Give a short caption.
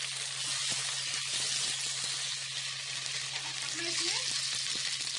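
Ginger garlic paste frying in hot oil with fried onions in a steel pot: a steady loud sizzle as it is stirred, with a few light clicks.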